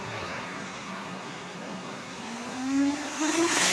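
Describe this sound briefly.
Street traffic.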